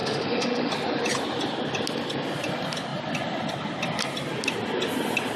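Steady road and engine noise of a car driving on a snow-covered highway, heard from inside the cabin, with a faint regular ticking a few times a second.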